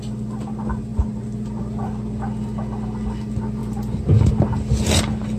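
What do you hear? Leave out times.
Kitchen work sounds: scattered knocks and clatters of dishes, pans and utensils being handled, over a steady low hum.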